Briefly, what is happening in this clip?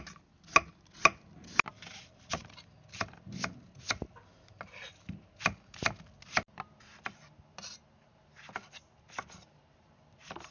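A kitchen knife chopping vegetables on a wooden cutting board.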